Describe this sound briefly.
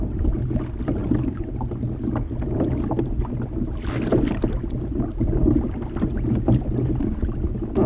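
Water sloshing and slapping against the hull of a Hobie pedal-drive fishing kayak as it moves through light chop, over a steady low hum, with frequent small splashes.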